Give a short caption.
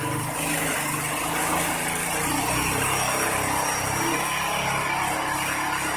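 Grass chopper driven by a small stationary engine, running steadily under load as grass stalks are fed into its cutter, with a continuous shredding noise over the engine hum.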